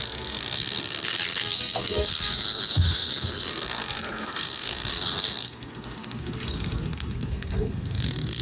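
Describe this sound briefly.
Spinning reel being cranked against a hooked trout, its mechanism ticking.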